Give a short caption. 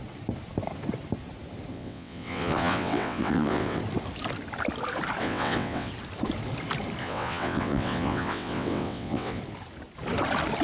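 Paddle strokes and water splashing and sloshing against a small paddled boat, coming in uneven surges.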